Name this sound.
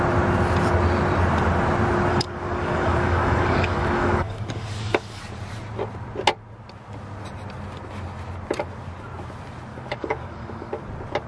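electric motor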